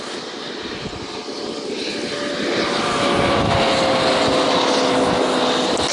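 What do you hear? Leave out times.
Propeller airplane passing over.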